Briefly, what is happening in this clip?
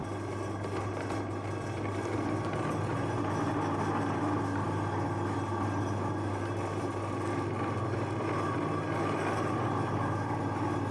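Electric meat grinder running steadily with a low hum, its auger forcing bars of soap through the grinding plate, with a gritty crumbling noise from the soap crumbs pouring out.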